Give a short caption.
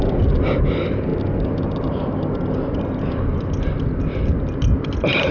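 Handling noise of a climber moving on rock, picked up by a body-mounted camera: a steady rustle and scraping.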